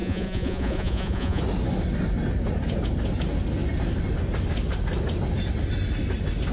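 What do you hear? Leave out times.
Freight cars of a mixed freight train rolling past close by, wheels clattering and rumbling steadily over the rail joints.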